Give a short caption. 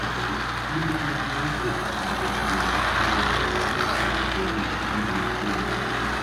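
Battery-powered toy train whirring as its small electric motor drives it round a plastic track, its wheels clattering on the rails.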